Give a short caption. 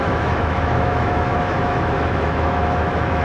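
A 2600 hp tugboat's twin V8 diesel engines running steadily: a constant low drone with an even, high whine over it.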